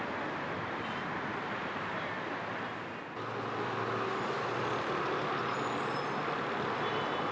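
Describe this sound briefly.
Steady road traffic noise of cars on a busy multi-lane road, heard from a moving car.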